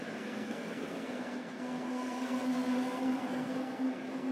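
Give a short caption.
Yellow NS passenger train running past, with a steady droning hum from its drive and wheels.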